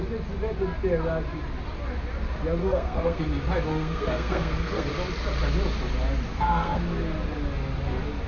Nanfang-ao, Su'ao Township - Chat
A group of taxi drivers chatting and playing chess, There are close to selling fish sounds, Binaural recordings, Zoom H4n+ Soundman OKM II
Suao Township, Yilan County, Taiwan, November 2013